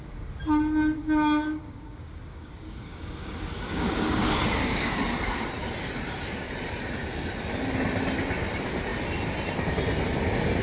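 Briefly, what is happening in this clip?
Indian Railways express train.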